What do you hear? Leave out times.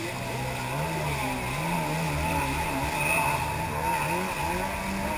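Jet ski engine running at speed, its pitch wavering up and down with the throttle over a steady high whine, mixed with the rush of spray and wake water.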